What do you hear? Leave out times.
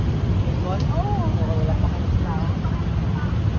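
City street traffic.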